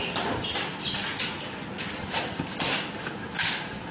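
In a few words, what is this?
wire handling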